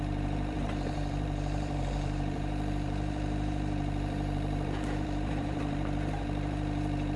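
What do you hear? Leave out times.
Avant 650i compact loader's diesel engine running at a steady speed while it powers a backhoe attachment digging soil.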